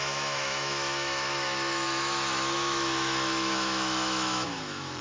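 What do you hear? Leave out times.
A Pro Stock four-wheel-drive pulling truck's engine revs up and runs at full throttle, steady and high, as the truck pulls the sled.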